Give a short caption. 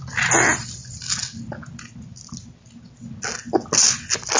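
A few short, separate bursts of biting and slurping at a juice-filled bundle of plastic wrap held to the lips, with the plastic crinkling.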